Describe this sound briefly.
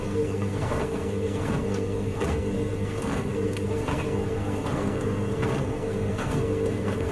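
Hoover Dynamic Next front-loading washing machine in its main wash.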